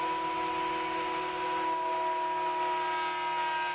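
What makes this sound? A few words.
power tool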